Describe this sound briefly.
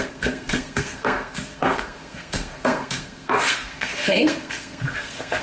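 Chef's knife finely chopping cilantro stems on a cutting board.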